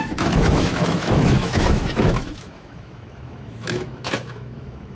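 An old Moskvich car falling to pieces: a loud, drawn-out crash and clatter of metal body panels and parts dropping onto icy ground, then two sharp knocks about four seconds in.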